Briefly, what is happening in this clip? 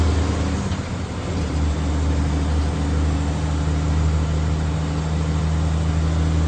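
Mercedes-Benz 1620 truck's diesel engine droning steadily while the truck cruises on the highway, heard from inside the cab with road and wind noise.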